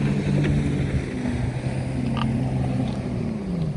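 Watercraft engine running at speed under way, a steady motor note over rushing water and wind. The note drops near the end as the throttle eases.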